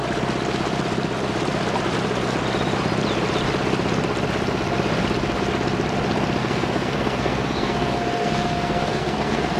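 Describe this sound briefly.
Motor launch's engine running steadily under way, a steady hum with a high whining tone.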